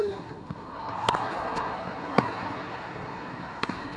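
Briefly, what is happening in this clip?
Tennis ball struck by racquets in a baseline rally on a grass court.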